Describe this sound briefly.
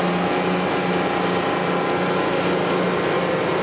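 Diesel engines and hydraulics of a line of shear-wave seismic vibrator trucks running, a loud steady drone with a strong low hum.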